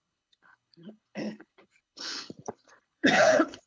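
A woman coughing and clearing her throat, heard over a video call: a few short coughs, then a loud, longer cough about three seconds in.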